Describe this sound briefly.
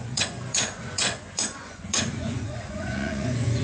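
A hammer driving a nail into a motorcycle tire.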